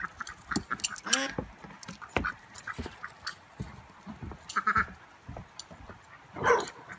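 Dogs yipping and barking in short, sharp calls that come irregularly, the loudest one about six and a half seconds in.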